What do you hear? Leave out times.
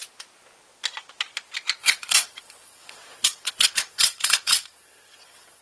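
Glock pistol being put back together by hand.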